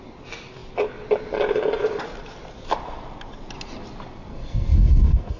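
A few sharp clicks and light knocks of parts being handled, then a loud low rumble near the end.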